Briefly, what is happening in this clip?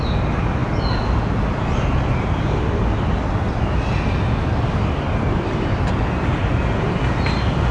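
City park ambience.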